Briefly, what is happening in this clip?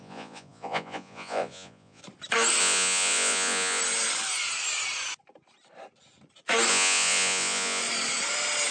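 Sliding compound miter saw making five crosscuts through a wooden block.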